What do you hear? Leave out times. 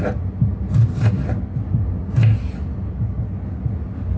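Kitchen knife slicing a tomato and knocking against a wooden cutting board, in irregular knocks.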